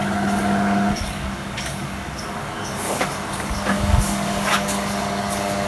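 A low steady hum with a few light clicks. There is a soft thump about four seconds in, and the hum is strongest in the first second.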